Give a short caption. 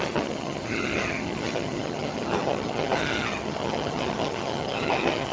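Passenger train of the Yangon Circular Railway running, heard from on board: steady rumble with wheels clacking over the rail joints.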